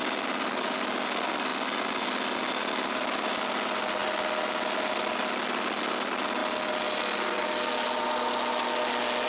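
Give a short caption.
Tractor engine running steadily under load while a PTO-driven Agricolmeccanica TP/160 flail mulcher spins and chops through tall weeds.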